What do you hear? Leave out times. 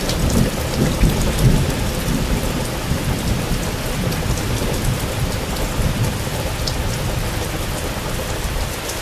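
Steady rain falling.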